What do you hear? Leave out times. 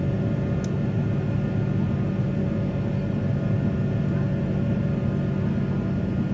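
Steady cabin drone of a Boeing 777-300 climbing after takeoff, heard from inside the cabin.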